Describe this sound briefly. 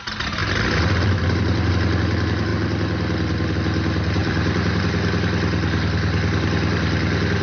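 Supercharged 426 Hemi V8 (6.1-based.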